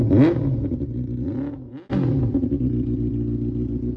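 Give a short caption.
Benelli 600i inline-four motorcycle engine running through an Austin Racing slip-on exhaust.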